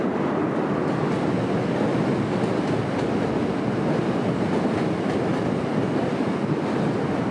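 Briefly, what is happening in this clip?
New York City subway train running past on a steel bridge.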